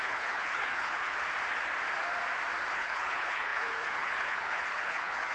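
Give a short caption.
Opera house audience applauding steadily, a sustained ovation at an even level.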